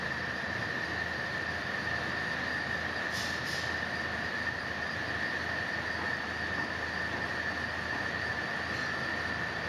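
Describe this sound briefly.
Extrusion lamination line for woven fabric running: steady industrial machine noise of rollers and drives with a continuous high whine.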